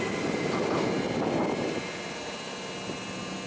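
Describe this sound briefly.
Electric commuter train pulling away from the platform.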